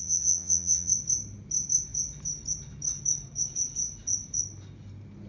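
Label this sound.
cricket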